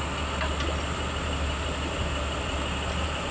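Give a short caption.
Jeep Cherokee engine idling steadily.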